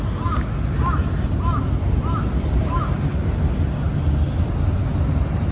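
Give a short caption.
A bird calling outdoors.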